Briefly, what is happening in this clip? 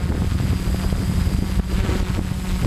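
Motors and propellers of a 450-size multirotor drone heard from its onboard camera: a loud, low, steady drone that shifts pitch slightly as the throttle changes, with wind buffeting the microphone.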